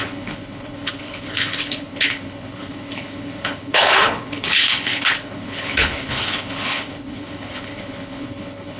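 Objects being handled on a desk off-camera: scattered light clicks and rustles, with a louder scraping rustle about three and a half seconds in and a dull knock about five and a half seconds in, over a steady faint electrical hum.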